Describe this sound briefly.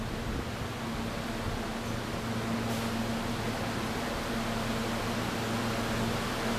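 Stationary R160A subway car at the platform, its air conditioning and auxiliary equipment running: a steady hiss over a low, steady hum.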